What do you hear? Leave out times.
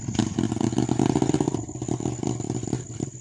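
Small motorcycle engine running as the bike rides away, its sound growing steadily fainter.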